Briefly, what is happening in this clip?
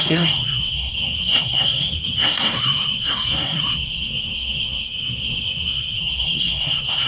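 Crickets and other night insects chirping steadily and faintly, high-pitched and without a break, with a few faint rustles of handling.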